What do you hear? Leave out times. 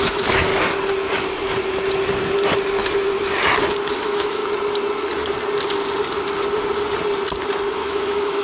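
Close rustling of shrub branches and leaves with scattered clicks and knocks of a metal rope descender and carabiner as a climber works on a cliff rope. Under it runs a steady hum of one pitch.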